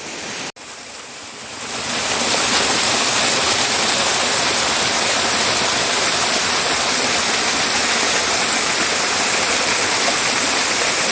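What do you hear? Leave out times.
Small mountain stream cascading down a waterfall over mossy rocks: a steady rush of water.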